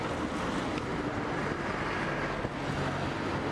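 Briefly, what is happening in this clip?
Busy street noise.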